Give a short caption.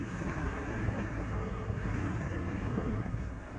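A car driving along a road, heard from inside the cabin: steady engine and road noise.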